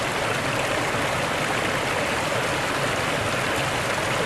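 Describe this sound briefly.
A small woodland stream running and splashing over mossy rocks and stones in little cascades, a steady even rush of water.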